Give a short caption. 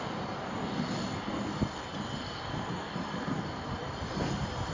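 Peppercorn A1 Pacific steam locomotive 60163 Tornado in steam.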